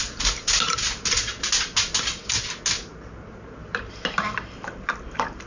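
Quick, regular clicking and tapping, about three a second, that stops sharply about two and a half seconds in, followed by a few scattered lighter clicks.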